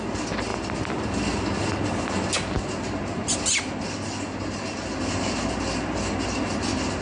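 Steady low background rumble with a few brief clicks and taps in the first half.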